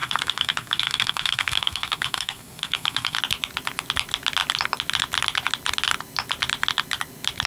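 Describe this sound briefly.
Steady fast typing on a Klein Mont Cervin custom mechanical keyboard with factory-lubed Kinetic Labs Candy Vanilla switches: a dense run of crisp key clacks, broken by a few short pauses.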